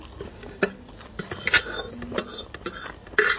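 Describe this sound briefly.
Close-up eating sounds: fingers scraping masala Maggi noodles off a ceramic plate, and chewing, heard as a dense, irregular run of clicks and smacks.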